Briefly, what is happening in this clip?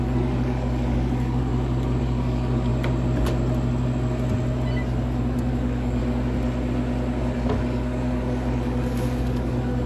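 Home freeze dryer humming steadily, with a few faint clicks.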